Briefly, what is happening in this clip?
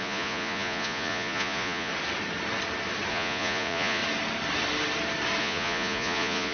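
Horizontal hydraulic waste-paper baling press running.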